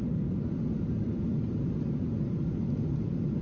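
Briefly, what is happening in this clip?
Steady low cabin rumble inside a Boeing 777-300ER at cruise: airflow noise and the drone of its GE90-115B turbofans, unchanging throughout.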